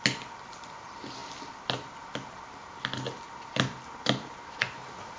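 Eating sounds: about nine sharp, irregular clicks as a metal fork picks dressed crab meat out of the shell and the food is chewed.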